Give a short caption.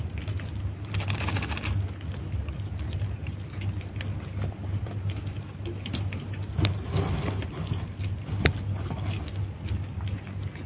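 Several kittens crunching dry cat kibble, faint irregular crunches and clicks over a low steady hum.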